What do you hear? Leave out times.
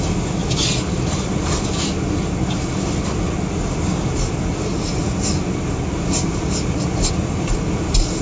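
Steady low rumble of a car running, heard from inside the cabin, while its snow-covered windshield clears.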